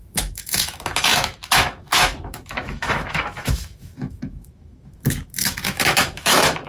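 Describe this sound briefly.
Small desk items being handled and moved: a rapid string of clicks, clinks and rattles from bottles, boxes and a clear plastic drawer case full of small accessories.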